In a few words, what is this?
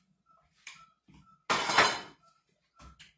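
fork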